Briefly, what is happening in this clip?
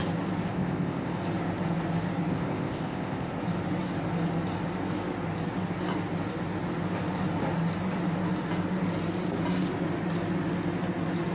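Sugar syrup boiling in a steel pot with paneer discs bubbling in it, with a few light clicks of a steel slotted spoon against the pot as they are lifted out.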